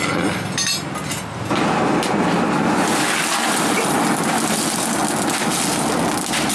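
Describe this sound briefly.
A few metallic clinks of steel scrap being handled.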